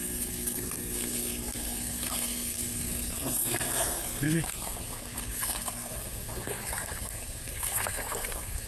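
A wet cast net is dragged in over mud and shallow water, with scattered rustles and splashes from the net and the fisherman's feet, loudest around three and a half to four and a half seconds in. A steady low hum runs underneath and fades out about six and a half seconds in.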